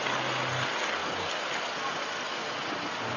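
Street traffic with a red double-decker bus driving past: a steady rushing noise of engines and tyres on the road.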